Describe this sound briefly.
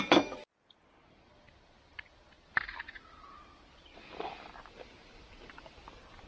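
Cooking at a propane grill: a quick run of sharp clicks and taps of utensils.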